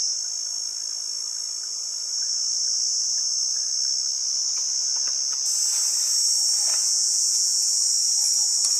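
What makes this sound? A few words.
insects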